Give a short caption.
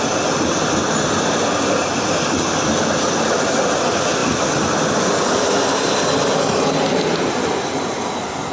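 Trenitalia ETR 170 (Stadler FLIRT) electric multiple unit running past on the rails.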